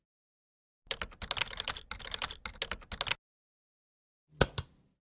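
Computer-keyboard typing: a quick run of key clicks lasting a little over two seconds. About a second later come two sharp clicks in quick succession.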